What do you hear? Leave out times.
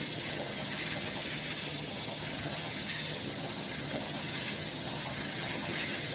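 Long freight train of gondola wagons rolling along a curved track: a steady rumble and hiss of steel wheels on rail, with faint high wheel squeal.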